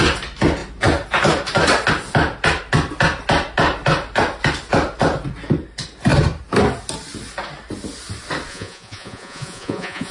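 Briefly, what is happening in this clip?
Hammering on wood.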